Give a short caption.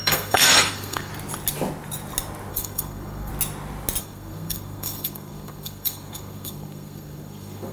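Wire whisk clinking and knocking against a glass mixing bowl as thick cookie dough is worked: scattered light clinks.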